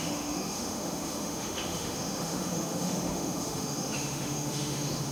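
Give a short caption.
Crickets and other insects chirping and droning steadily in a woodland, with short repeated chirps over a continuous high whine.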